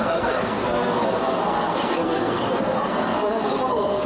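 Indistinct voices talking over the steady running noise of a commuter train, heard from inside the car.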